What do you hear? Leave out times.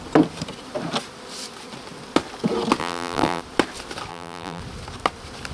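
Honeybees from opened package boxes buzzing, with many sharp clicks and light knocks scattered through.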